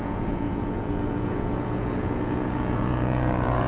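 Motorcycle engines running steadily at road speed, getting a little louder over the last second as a Suzuki VanVan RV125 draws alongside.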